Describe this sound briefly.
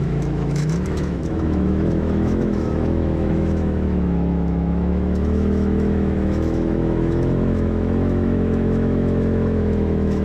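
Polaris RZR side-by-side engine heard from inside the cab, running at low trail speed and revving up and easing off again and again as it works over rocky ground. Light clicks and rattles sound over it.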